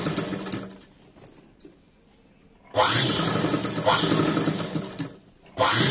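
Sewing machine stitching in three short runs, each speeding up quickly at the start and running for about two seconds. The first run stops about half a second in, the second starts about two and a half seconds in, and the third starts near the end.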